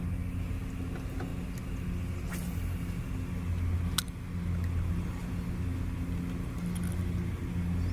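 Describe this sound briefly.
A boat motor hums steadily with a slow, regular throb.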